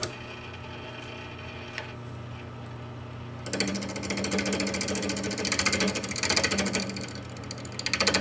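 A wood lathe's motor starts up and runs with a steady hum. From about three and a half seconds in, a turning tool cuts into the spinning crepe myrtle blank with a rough, scraping hiss that swells in several stronger passes, turning down the end of the handle blank to size for a ferrule.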